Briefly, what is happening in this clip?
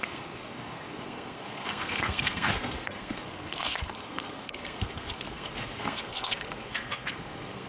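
Small Yorkshire terrier moving about in its fleece bed, making clusters of short scuffling and rustling noises.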